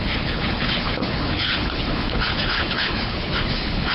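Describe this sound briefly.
Black Sharpie felt-tip marker scratching faintly over paper in many short, quick strokes as lines are drawn.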